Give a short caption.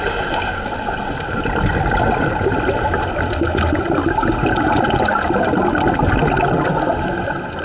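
Underwater recording of a scuba diver's regulator breathing.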